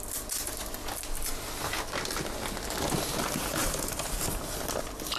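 Newspaper packing and plastic fish bags rustling and crinkling as hands rummage through a shipping box, with irregular crackles and small clicks.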